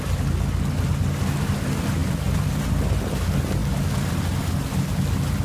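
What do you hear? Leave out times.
Boat engine running steadily under way, with water rushing from the wake and wind buffeting the microphone.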